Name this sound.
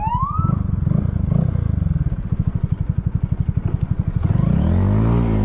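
motorcycle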